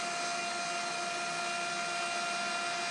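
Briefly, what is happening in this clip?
Electric power-tool motor running steadily, with a constant whine over a rushing hiss.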